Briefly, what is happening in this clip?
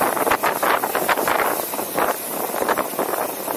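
Wind rushing over a riding action camera's microphone as a mountain bike rolls along a dirt track, with steady tyre noise and many small knocks and rattles from the bumpy ground.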